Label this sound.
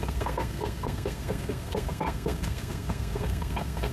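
room tone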